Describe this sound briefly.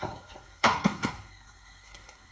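Kitchen handling noises at the worktop as an egg carton and eggs are handled.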